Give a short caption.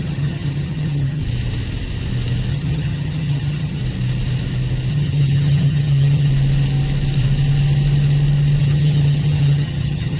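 Dodge Challenger Scat Pack 1320's 6.4-litre HEMI V8 droning steadily at low speed, heard from inside the cabin over an even hiss of heavy rain and wet-road noise.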